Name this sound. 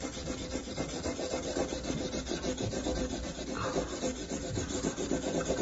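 marker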